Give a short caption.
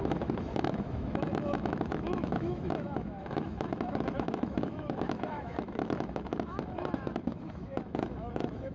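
Fireworks display: a rapid, irregular string of bangs and crackles from aerial shells bursting.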